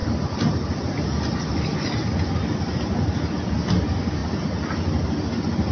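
Steady rumbling and rattling of bulk crushed rock and coal being unloaded from a barge hold, with scattered sharp clicks of stones.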